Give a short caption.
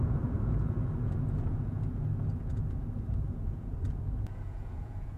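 Car's low engine and road rumble, fading steadily as the car slows down and comes off the road.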